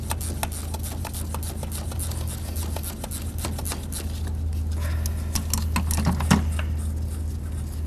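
Ratchet wrench clicking in runs of quick ticks as a bolt is worked loose on the engine, over a steady low hum.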